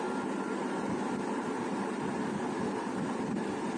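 Steady background room noise: an even hiss with a low hum and no distinct sound.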